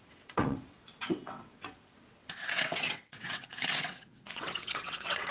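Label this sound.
ice cubes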